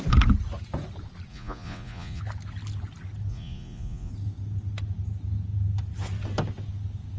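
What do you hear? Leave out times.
Angler working a topwater lure from a small fishing boat: scattered knocks and clicks.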